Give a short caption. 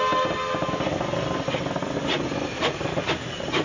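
Victorian Railways NA-class 2-6-2 narrow-gauge steam tank locomotive hissing steam.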